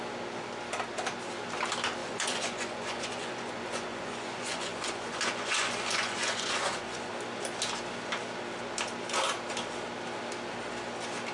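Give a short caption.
A cardboard corn-muffin-mix box being opened and its inner paper bag torn and crinkled: irregular crackles and rips.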